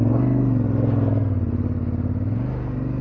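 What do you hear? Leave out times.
Yamaha Ténéré 700's parallel-twin engine pulling at low speed, its revs rising and falling with the throttle as the bike is ridden slowly over a rough dirt trail. Occasional knocks come from the bike over rocks and roots, and the riding is clumsy enough that the rider paddles with his feet.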